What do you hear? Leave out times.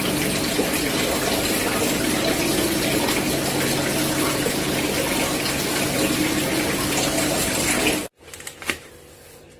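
A steady, loud rush of falling water.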